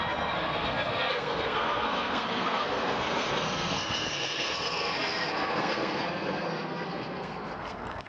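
Jet aircraft passing overhead: a loud, steady rush of engine noise with a high whine that slowly falls in pitch as it goes by. The sound drops away sharply for a moment near the end.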